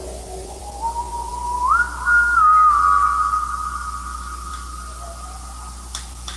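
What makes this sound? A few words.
whistle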